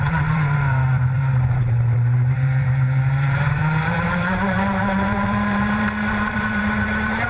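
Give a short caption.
Rotax Max 125cc two-stroke kart engine at racing revs, heard from on board the kart.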